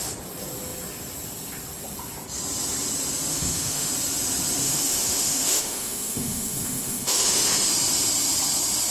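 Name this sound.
snake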